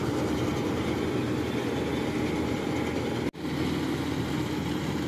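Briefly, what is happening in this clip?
Kubota 95 tracked rice combine harvester running under load while cutting and threshing rice: a steady diesel engine drone mixed with the noise of the cutting and threshing gear.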